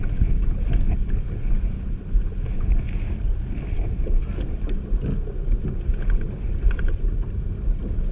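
Boat motor running slowly in gear, with wind rumbling on the microphone and a few light knocks on the boat.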